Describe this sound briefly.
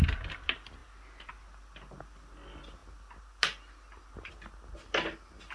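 Scattered sharp clicks and knocks in a small room.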